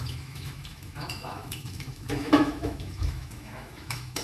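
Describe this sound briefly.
Kitchen clatter.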